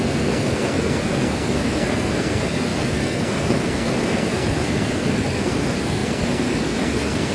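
Steady rush of flowing river water, an even hiss with no separate events.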